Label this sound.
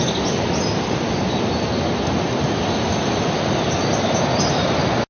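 outdoor ambience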